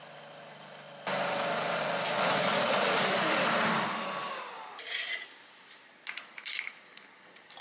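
A drilling machine's spindle motor starts about a second in, runs briefly with a high whine, then is switched off and coasts down with falling pitch. Light metallic clicks and knocks follow as the drill chuck is handled.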